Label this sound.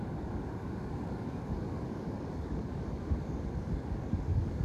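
wind and surf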